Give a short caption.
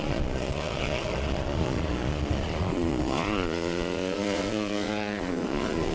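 Four-stroke grasstrack racing motorcycle engines running hard at full throttle.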